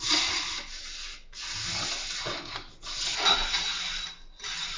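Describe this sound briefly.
Abrasive rubbing strokes on the rifle's steel, scrubbing off rust by hand.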